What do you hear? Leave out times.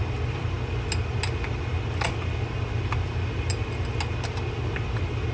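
Sparse small metallic clicks and taps as a steel wrench and the splined handle-nut retainer are handled and fitted over the handle nut of a Penn Squall 30LW reel, over a steady low background hum.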